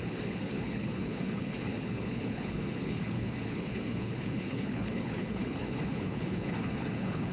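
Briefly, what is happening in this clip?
Steady cabin noise of a jet airliner descending on approach to land: engine and airflow noise heard from inside the cabin as an even, low drone.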